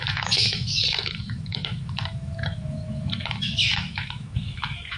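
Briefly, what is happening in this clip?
An Angora cat crunching and chewing dry cat food, with irregular crisp crackles as it bites the kibble, over a steady low hum.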